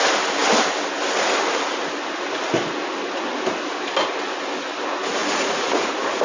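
Soft clicks and knocks of small objects being handled while rummaging through a box, a handful of them, over a steady hiss.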